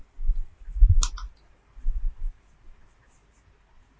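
Soft knocks and clicks of a stylus writing on a tablet, with one sharper click about a second in.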